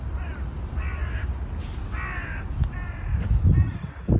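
A bird calling repeatedly: short calls, then two longer calls about a second apart, then a few shorter ones. Low thuds near the end.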